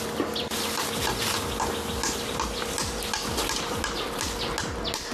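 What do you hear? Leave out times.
Hammer blows cutting into a coconut palm trunk: a few light taps.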